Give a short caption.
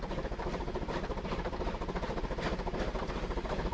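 Steam-powered rotary snowplough (the DFB's R12) working through deep snow, its steam-driven rotor and running gear making a steady mechanical clatter mixed with the rush of snow being thrown. It grows steadily louder as the plough approaches and passes close by.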